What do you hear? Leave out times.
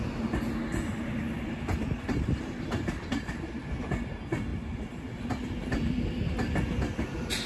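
Avanti West Coast Class 390 Pendolino electric train passing slowly close by. Its wheels rumble and clatter over the rail joints and pointwork, with a few short, sharp wheel squeals scattered through.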